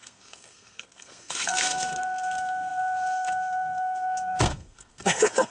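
Car power window motor running with a steady whine for about three seconds, then a sharp thud as the glass seats shut.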